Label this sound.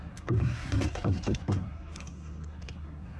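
fish splashing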